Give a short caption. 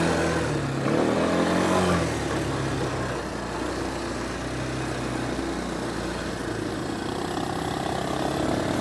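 Quad-bike ATV engine running as it rides along, holding a fairly steady pitch.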